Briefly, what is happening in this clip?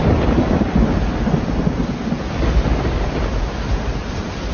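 Loud, dense rumbling noise with no clear pitch, like rain and thunder.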